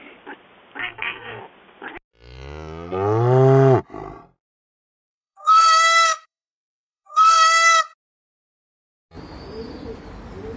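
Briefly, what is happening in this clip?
A string of different animal calls one after another, with short gaps between, beginning with kitten meows falling in pitch.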